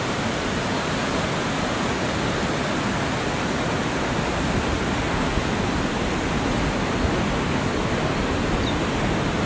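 Steady outdoor rushing noise, an even hiss with no breaks or distinct events.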